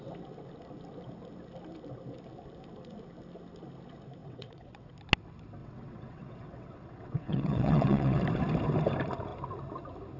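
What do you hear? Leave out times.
Scuba diver's regulator heard underwater: two long bubbling exhalations.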